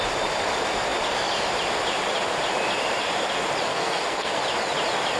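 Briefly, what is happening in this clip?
Steady outdoor rushing noise, even and unbroken.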